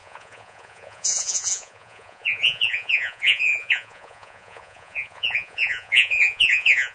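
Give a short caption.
Female Pekin robin (red-billed leiothrix) calling, played as a lure to draw males.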